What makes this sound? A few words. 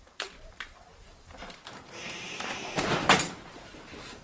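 livestock bleat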